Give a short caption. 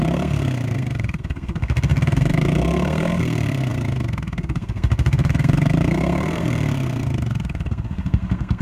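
Yamaha SR400's single-cylinder four-stroke engine idling with an even, steady beat.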